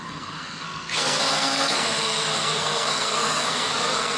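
Small toy camera quadcopter's motors and propellers starting about a second in, then a steady high-pitched whine as it lifts off and hovers.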